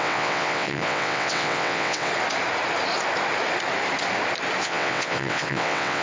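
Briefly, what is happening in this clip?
Mukbang eating sounds: short chewing and lip-smacking clicks as rice is eaten by hand, a few times, over a steady hiss.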